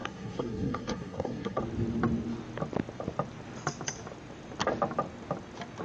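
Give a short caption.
Water drops pattering during a thunderstorm.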